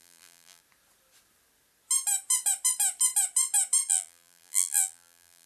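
Squeaky dog toy squeezed rapidly: a quick run of about ten high squeaks, each dropping in pitch, then two more after a short pause.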